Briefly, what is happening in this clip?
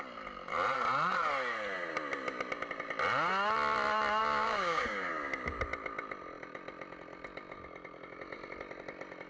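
Husqvarna two-stroke chainsaw idling.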